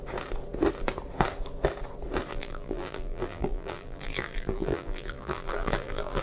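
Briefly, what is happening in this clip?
Soft powdery ice coated in matcha green tea powder being bitten and chewed close to the microphone: a dense run of irregular, crisp crunches with mouthful chewing between bites.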